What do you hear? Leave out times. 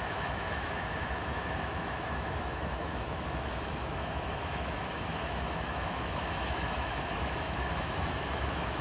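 A train rolling past.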